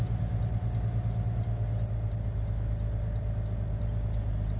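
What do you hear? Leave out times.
Volvo VNL780 semi truck's diesel engine running steadily at low revs, heard from the cab as the truck moves slowly across a lot.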